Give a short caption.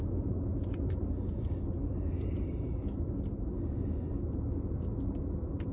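Steady low road and engine rumble inside a moving car's cabin. Over it come scattered light clicks and short crinkles as hands pick at the shrink-wrap on a sealed disc case.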